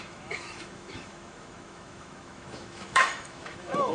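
A slowpitch softball bat hits the ball with a sharp, ringing ping about three seconds in, the loudest sound here. A smaller sharp click comes just after the start.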